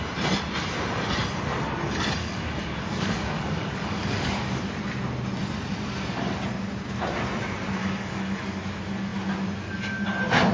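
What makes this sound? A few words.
freight train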